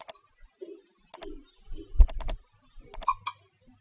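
Computer mouse buttons clicking: a dozen or so sharp clicks at uneven intervals, several in quick pairs and triples, the loudest about two seconds in.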